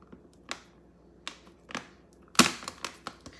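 Scissors snipping through ropes of pulled sugar candy as it hardens, each cut a crisp snap; about eight snaps at irregular intervals, the loudest about two and a half seconds in.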